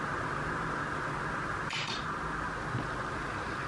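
Steady background hiss of a small room, with a sharp click about two seconds in, quickly followed by a fainter second click, and a soft tick a second later.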